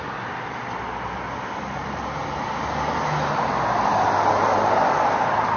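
Road traffic noise, with a passing vehicle that swells and fades about halfway through; a couple of faint clicks near the end.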